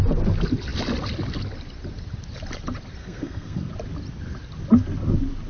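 Wind rumbling on the microphone over water splashing and lapping at the boat's side as a channel catfish is held in the water for release, with one sharper splash about four and a half seconds in.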